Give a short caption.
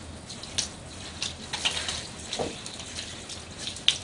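Water from a handheld salon shower sprayer running over long hair and splashing into a shampoo basin, with hands working through the wet hair.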